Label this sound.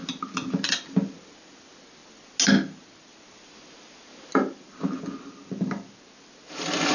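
bench grinder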